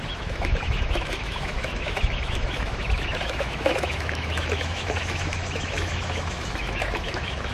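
A brood of mallard ducklings peeping: a steady chatter of many short, high calls, with a few lower calls among them.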